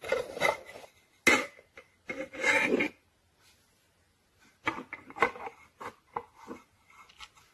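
Handling noise: two stretches of rubbing and scraping with a sharp click between them, then a string of light clicks and taps in the second half.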